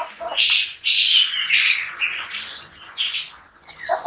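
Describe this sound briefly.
A baby monkey crying in a run of short, high-pitched squeals.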